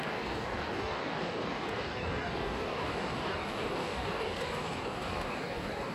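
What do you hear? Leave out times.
Water rushing steadily as it spills in small cascades over limestone ledges between natural pools.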